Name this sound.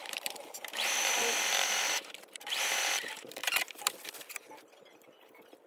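sewing machine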